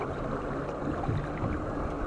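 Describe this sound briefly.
Suzuki outboard motor running steadily with a low hum, over the splash of water against the boat's hull.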